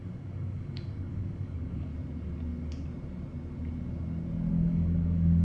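A low rumble that swells over a few seconds, is loudest near the end, then cuts off suddenly; two sharp clicks come about one and two and a half seconds in.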